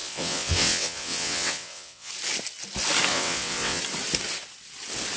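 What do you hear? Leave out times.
Dry leaves and grass rustling and crunching in irregular bursts, with a few sharp snaps, as the forest floor is cleared by hand and trodden underfoot.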